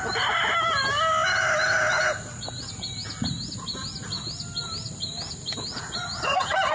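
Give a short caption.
Quail Brabanconne roosters crowing several times, each a long drawn-out crow, with hens clucking in between.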